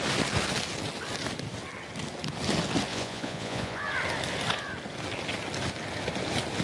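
Wind rushing over the microphone and through the garden foliage, with a crow cawing twice a little past the middle.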